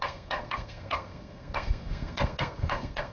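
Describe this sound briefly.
Chalk writing on a chalkboard.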